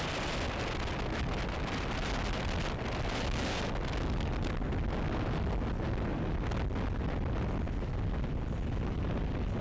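Typhoon wind buffeting the microphone: loud, continuous wind noise with no letup, pushing the recording close to overload.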